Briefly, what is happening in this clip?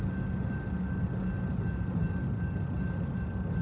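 Freight cars rolling past at a grade crossing: a steady low rumble of wheels on rail, with a thin, steady high-pitched tone over it.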